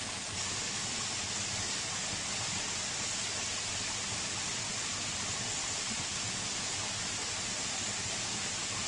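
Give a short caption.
Waterfall falling steadily, an even rush of water.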